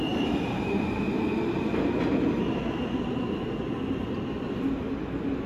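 New York City Subway train running through the station: a steady loud rumble of wheels on rail, with a high whine that shifts up and down in pitch in steps.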